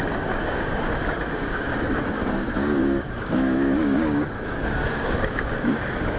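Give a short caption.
Dirt bike engine heard from on board, its pitch climbing and dropping back again and again as the rider accelerates, shifts and backs off around a motocross track.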